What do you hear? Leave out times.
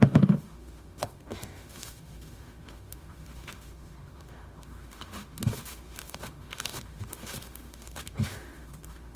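Blue foam-bead slime being worked by hand with lotion, stretched and kneaded: sticky wet clicks, squishes and crackles.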